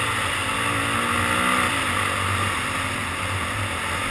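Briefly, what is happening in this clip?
Off-road vehicle engine under way on a dirt trail, revving up hard and easing off again and again as the rider accelerates and slows, over a steady rush of wind and riding noise.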